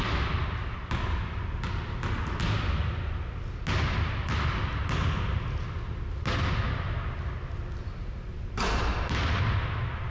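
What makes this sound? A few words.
basketball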